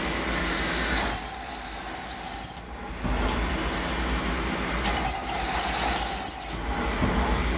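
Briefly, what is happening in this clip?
CNC machining centre drilling metal with flood coolant in a G73 chip-breaking peck cycle: steady spindle and coolant noise.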